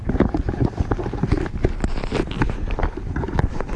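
Handling noise from the camera being grabbed and moved: irregular knocks and rustles against the microphone, over low wind rumble.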